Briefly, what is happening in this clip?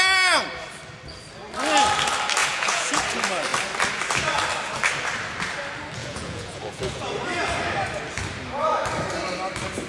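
Basketball game in a gym: the ball bouncing on the hardwood court and sneakers squeaking, under steady crowd chatter and shouting that echoes around the hall.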